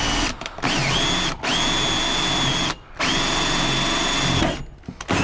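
Power drill with a hole saw spinning in reverse against a fibreglass boat hull's gel coat, reversed so the gel coat won't chip. It runs in several stretches with brief pauses between them, with a steady high whine over the grinding.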